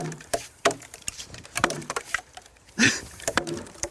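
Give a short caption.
A wooden Saxon-style mallet driving wooden wedges into a tree trunk to split it along the grain: a series of sharp wooden knocks of uneven strength.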